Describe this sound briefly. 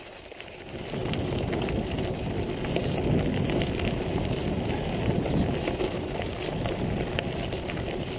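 Wind rumbling on the microphone and tyres rolling over gravel as a mountain bike is ridden along.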